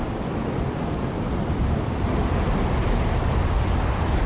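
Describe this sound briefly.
River water rushing steadily.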